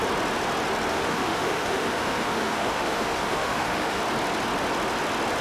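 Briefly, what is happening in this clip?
Multi-needle computer embroidery machine running steadily while it stitches, a continuous even mechanical noise.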